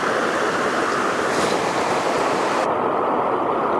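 Steady rush of river water pouring over a low weir, an even, unbroken roar of white water.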